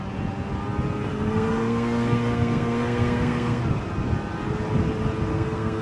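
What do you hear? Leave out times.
Two-stroke snowmobile engine running under way, its pitch rising and falling over and over with the throttle, over a steady rushing noise.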